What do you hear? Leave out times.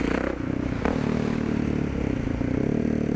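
Supermoto motorcycle's single-cylinder engine running at fairly steady revs on the move.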